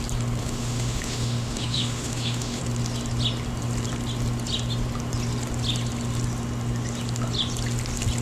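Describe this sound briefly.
House sparrows chirping, many short high chirps throughout, with the splash and wing-flutter of birds bathing in a bird bath.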